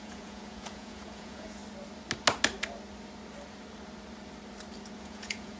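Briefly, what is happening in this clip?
Eggs being cracked by hand into a plastic bowl: a few sharp clicks and taps of eggshell.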